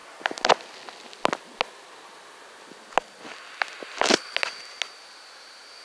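A dozen or so short, sharp clicks and taps at irregular intervals over a quiet background, with a faint steady high whine coming in about two-thirds of the way through.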